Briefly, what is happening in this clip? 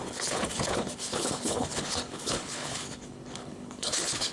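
Paper being sliced by the blade of an EL01KH liner lock folding knife: a string of rustling, tearing cuts with short pauses between them.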